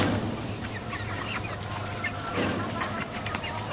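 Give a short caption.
Brown hens clucking, with scattered sharp clicks.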